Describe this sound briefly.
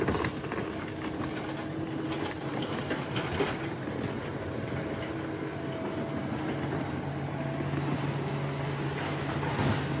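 Hitachi hydraulic crawler excavator's diesel engine running steadily under working load, with repeated sharp cracks and knocks as branches snap and the bucket shoves timber and brush.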